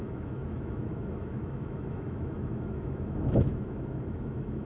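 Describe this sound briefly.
Car travelling at highway speed: a steady low rumble of road and tyre noise, broken by a few short thumps.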